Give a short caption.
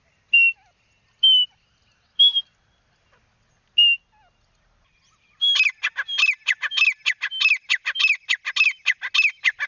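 Grey francolin calling.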